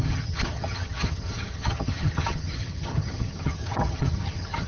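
Irregular dull thuds of soil being tamped down around a freshly planted bamboo clump, with two louder knocks close together about four seconds in.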